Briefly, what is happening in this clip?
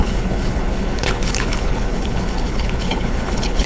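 Bare hands crushing pressed gym-chalk reform blocks.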